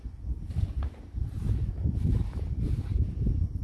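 Footsteps on soft dirt with wind rumbling on a phone microphone, an uneven low rumble that comes and goes.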